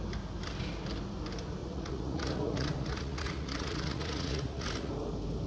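Black squirrel (a dark eastern gray squirrel) making quick runs of short, dry clicks and rasps, packed closest together in the middle of the stretch.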